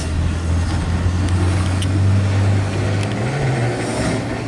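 A steady low engine hum whose pitch shifts slightly about three and a half seconds in, with a few faint clicks.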